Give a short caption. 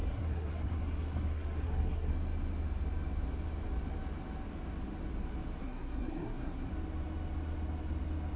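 Osaka Monorail straddle-beam train running along its elevated guideway, heard from inside the front cab. Its rubber tyres make a steady low rumble on the concrete beam, with faint whining tones that come and go.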